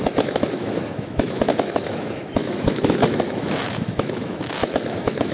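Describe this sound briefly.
Aerial fireworks display.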